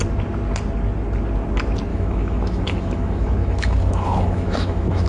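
A person biting and chewing a slice of pizza close to the microphone, with scattered sharp, crisp clicks from the crust.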